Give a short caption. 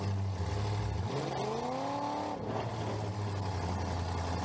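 Demolition derby car's engine heard from inside the cabin, idling with a steady drone and revved up and back down in short throttle blips.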